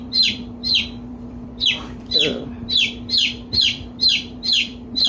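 A young chicken chick peeping loudly, a run of short, high calls that each slide downward, about two a second, with a brief pause about a second in. A steady low hum runs underneath.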